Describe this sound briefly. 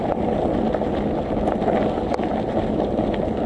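Steady rushing noise of riding a bicycle: wind buffeting the microphone over the rumble of tyres on the road, with scattered small rattles.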